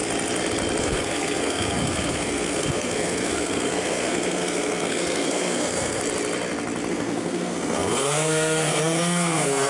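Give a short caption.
Chainsaw cutting into a pine trunk.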